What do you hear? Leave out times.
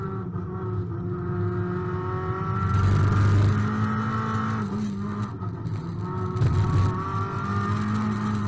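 Proton Iriz R3 touring car's race-prepared 1600cc naturally aspirated Campro four-cylinder engine, heard from inside the cockpit, held at high revs under full throttle.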